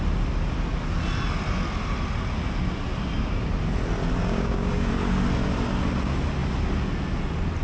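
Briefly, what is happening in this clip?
Road traffic at an intersection: motor scooters and cars passing below, a steady rumble of engines and tyres.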